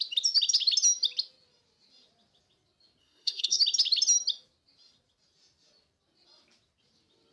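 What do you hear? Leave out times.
A small finch singing.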